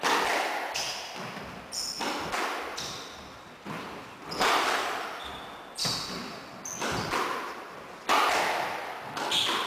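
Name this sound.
squash ball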